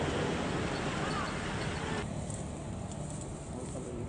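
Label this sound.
road traffic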